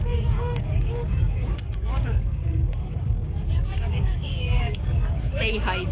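People talking, with voices coming and going, over a steady low rumble.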